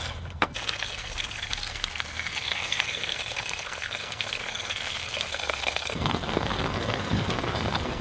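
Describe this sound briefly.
Chopped vegetables dropped by hand into an aluminium pot, knocking against the pot and each other.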